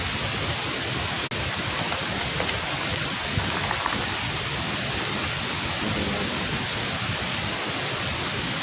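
Steady rushing outdoor seafront noise from wind and sea, with a very brief dropout about a second in and a few faint short high sounds around the middle.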